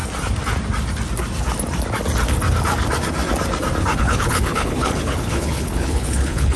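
Dogs panting close by, with many light ticks throughout.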